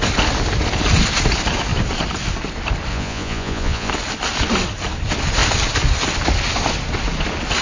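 Wind rushing on the microphone and tyres running over a leaf-covered trail, with a constant rattle of small knocks as an e-mountain bike rides downhill.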